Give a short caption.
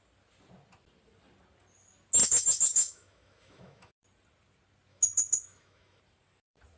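Philippine hanging parrot (kulasisi) calling.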